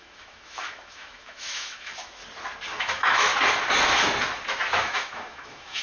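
Newspaper rustling and crinkling as a puppy pounces on a plush toy lying on the papers and drags it about. It is loudest from about three seconds in for a couple of seconds, with a dull thump in the middle.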